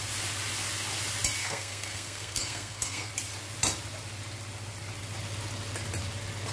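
Tomato, onion and potato masala sizzling in hot oil in a kadai while a steel slotted spatula stirs and scrapes through it, knocking sharply against the pan about five times in the first half.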